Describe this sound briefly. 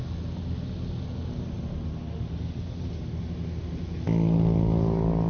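Steady low traffic rumble.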